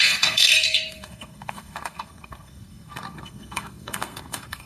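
Metal clatter and clinks from the air-filter cover of a vintage Homelite chainsaw being taken off and handled. A loud clatter with a short ring comes in the first second, then scattered light taps and clicks.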